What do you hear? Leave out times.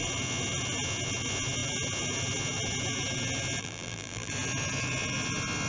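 Ultrasonic transducer running in a small water tank, giving a steady whine of several high-pitched tones over a low hum.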